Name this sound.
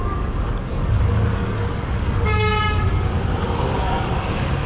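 traffic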